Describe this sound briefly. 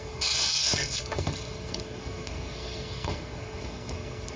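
Handling noises from tweezers and a motor wire being positioned on an ESC solder pad.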